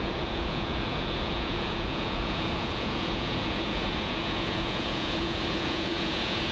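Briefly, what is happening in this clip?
Boeing 747-400 freighter's four General Electric CF6-80C2 turbofans at takeoff power, loud, steady jet noise with a constant hum and a high whine, as the jumbo jet takes its takeoff roll, lifts off and climbs out.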